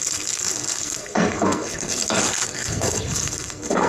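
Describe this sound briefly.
Plastic bubble-wrap packaging crinkling and crackling as hands pull it apart and peel it open, in irregular crackles one after another.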